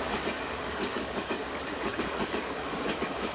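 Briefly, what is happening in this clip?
Passenger train running past, its coaches' wheels clattering over the rail joints in a steady, rapid rhythm.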